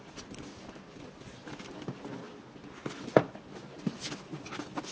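Hands handling a toy figure's box and packaging: scattered soft rustles and light clicks, with one sharper knock about three and a half seconds in.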